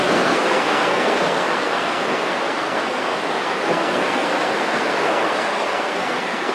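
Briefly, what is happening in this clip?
Small ocean waves breaking and washing up a sandy beach.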